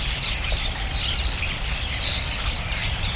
early summer evening, Tempelhofer Feld, ancient airport area, high grass, fresh wind, a flock of starlings gathering in a bush, starting to chat.
(Sony PCM D50, Primo EM172)